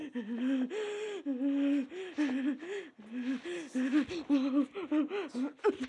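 A child's voice making a string of wordless, drawn-out vocal sounds that slide up and down in pitch, with short breaks between them.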